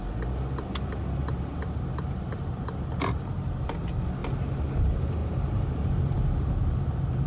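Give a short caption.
Car driving, heard from inside the cabin.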